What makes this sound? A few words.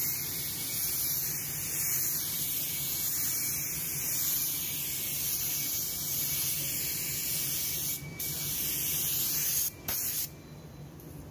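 spray gun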